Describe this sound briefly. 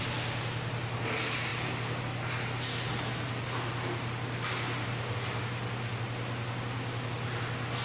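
Indoor roller hockey rink during play.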